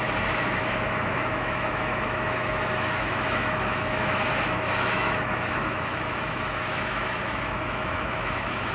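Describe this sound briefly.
Gas torch flame hissing steadily on a ceramic melting dish while gold and silver are melted together, with a thin steady whistle in the sound.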